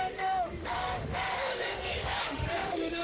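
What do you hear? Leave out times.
A large crowd of protesting workers, men and women, chanting slogans together in a steady, repeating rhythm.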